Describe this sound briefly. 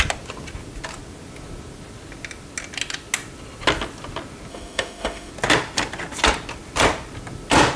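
Hands handling and refitting the parts of an opened PS4 console: scattered clicks and knocks of plastic and metal pieces, with a few longer rustling scrapes.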